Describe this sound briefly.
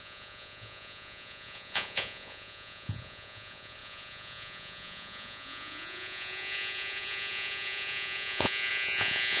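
Small three-phase motor driven with an approximate sine wave from an Arduino.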